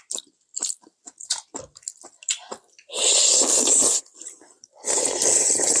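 Two long slurps of soup from spoons, each about a second, in the middle and near the end, among short clicks and chewing sounds from eating at the table.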